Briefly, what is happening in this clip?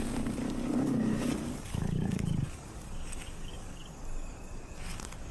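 Night forest ambience: scattered short animal and bird calls and chirps.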